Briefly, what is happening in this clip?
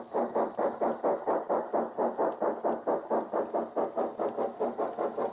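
DCC sound decoder in a Hornby Britannia model locomotive playing a Wheeltappers steam sound file through a speaker in the tender.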